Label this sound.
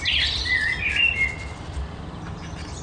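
bird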